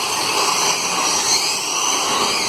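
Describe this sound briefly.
Several 1/24-scale slot cars racing round a multi-lane track, their small electric motors whining steadily, the pitch rising and falling again and again as they run through each lap.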